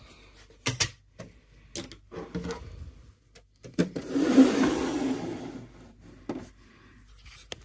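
Handling noises: scattered knocks and clicks, and a loud rubbing rustle lasting about two seconds from about three and a half seconds in.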